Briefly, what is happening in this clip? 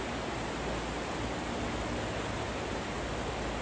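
Mountain stream rushing over rocks and shallow riffles, a steady even rush of water.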